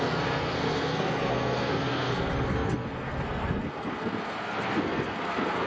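A large engine running at a steady pitch under a rushing noise. Its low hum drops away about four seconds in.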